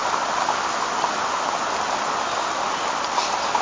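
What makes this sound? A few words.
rain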